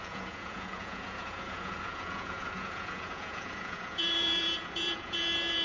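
Farm tractor engines running as tractors drive slowly past. About four seconds in, a horn honks loudly: two short honks, then a longer one.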